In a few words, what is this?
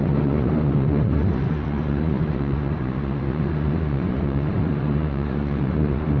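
wind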